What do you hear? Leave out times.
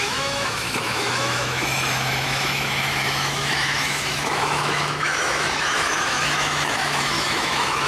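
Electric 1/8-scale RC buggies racing on a dirt track, their brushless motors whining and rising and falling in pitch as they accelerate and brake. A few sharp clacks come through, and a steady low hum runs underneath.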